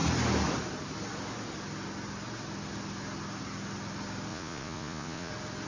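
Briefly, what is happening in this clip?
PDQ LaserWash M5 touchless car wash starting its spray.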